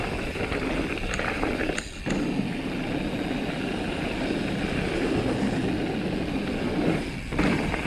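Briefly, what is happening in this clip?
Mountain bike descending a dirt trail at speed: continuous tyre roll and rattle of the bike over rough ground, mixed with wind rush, dipping briefly a few times.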